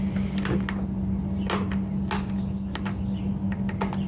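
A handful of short, sharp clicks and taps, the two loudest near the middle, over a steady low hum.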